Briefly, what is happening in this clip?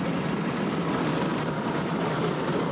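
Engines of a 1966 Bushmaster 2000 Trimotor running steadily, heard from inside the cabin beside a spinning propeller.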